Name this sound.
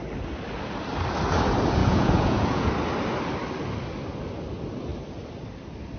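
surf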